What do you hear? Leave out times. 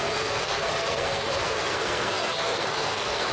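Steady outdoor ambience, an even hiss.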